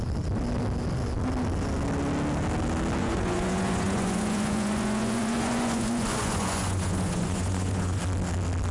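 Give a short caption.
Open-cockpit track car's engine under hard driving.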